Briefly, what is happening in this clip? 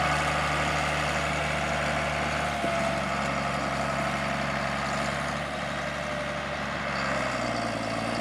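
John Deere 4640 tractor's turbocharged six-cylinder diesel engine running steadily while pulling a grain cart.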